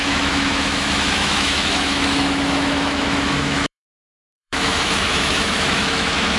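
Road rollers' diesel engines running with a steady hum as they compact fresh asphalt, with cars driving past on the wet road. The sound cuts out for under a second about halfway through.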